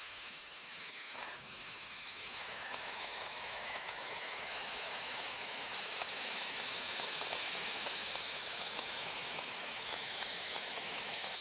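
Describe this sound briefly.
Pneumatic spray gun for sprayable seam sealer spraying a test coat of sealer onto masking paper.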